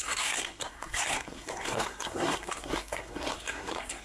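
Crisp crunching bites and chewing of a raw red onion: a quick string of sharp crunches, the loudest about half a second and just over a second in.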